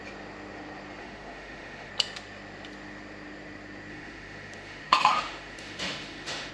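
Metal kitchenware knocking: a small metal bowl clinks once against the pot about one and a half seconds in, then a loud clatter about four and a half seconds in as it is set down, followed by a few lighter knocks.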